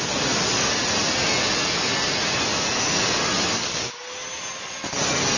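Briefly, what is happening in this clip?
A power tool grinding or cutting steel at a workbench.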